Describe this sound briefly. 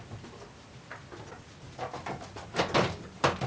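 Wooden slatted pallet frames knocking and clattering as they are lifted and laid down on a slatted wooden floor: a string of irregular knocks.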